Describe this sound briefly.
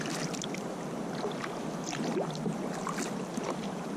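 Kayak paddle strokes: the blades dip and splash in the water and drip, with water washing along the hull, heard as a steady wash dotted with many small, irregular splashes.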